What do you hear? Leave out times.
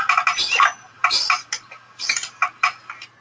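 Bottlenose dolphin calf vocalizing underwater: an irregular jumble of short clicks and brief whistle fragments, some gliding in pitch. These varied, babbling-like sounds come from a calf that has not yet settled on its own signature whistle.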